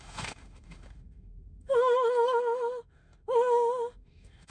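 A crunchy bite into a fried chicken piece just after the start. Then a voice sings a high note with a fast, even vibrato for about a second, and again for about half a second after a short break.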